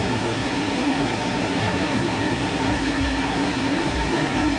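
NAVAC refrigerant recovery machine running steadily in recovery mode, pulling R-134a out of a reach-in cooler's system. It makes an even hum with a constant mid-pitched tone.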